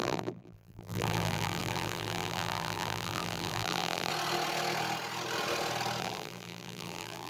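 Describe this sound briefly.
Cordless Milwaukee Sawzall reciprocating saw running and cutting an opening through the top of an aluminum boat's hollow deck box.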